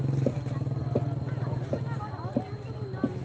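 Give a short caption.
Crowd of people talking, over a steady low hum.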